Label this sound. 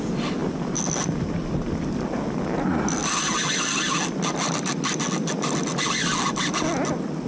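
kayak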